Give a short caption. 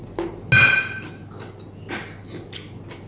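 A person chewing close to the microphone.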